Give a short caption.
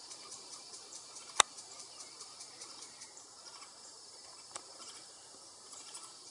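Steady chorus of forest insects: a high, evenly pulsing buzz.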